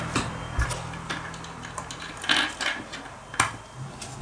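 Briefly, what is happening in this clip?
Plastic K'nex rods and connectors clicking and tapping as they are handled and snapped together by hand, a scattering of separate small clicks.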